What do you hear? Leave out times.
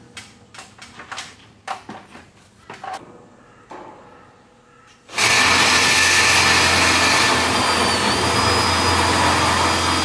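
Cordless drill run in three bursts against a galvanised steel stable frame, fixing a sliding-door track in place.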